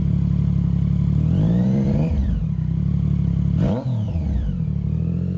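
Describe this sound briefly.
Triumph Street Triple 660's three-cylinder engine through a Kelpi Alpha muffler and link pipe, idling and blipped on the throttle.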